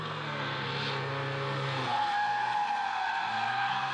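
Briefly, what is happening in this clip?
Peugeot 306 engine being driven hard, its pitch rising and falling over and over as the driver accelerates, lifts and changes gear through tight corners.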